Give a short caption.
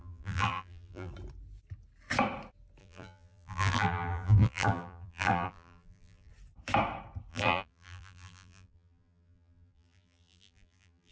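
A kitchen knife cutting fresh fruit on a wooden cutting board, giving irregular sharp cutting strokes and wet slicing sounds through the pineapple's flesh and rind.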